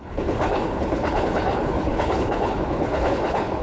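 Train rolling along the track: a steady rumble with a dense clatter of wheels on rail, starting suddenly a moment in.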